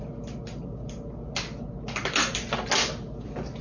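Crinkling and rustling of snack packaging, plastic candy wrappers and box contents being handled, in a series of short crisp crackles, the busiest stretch in the second half.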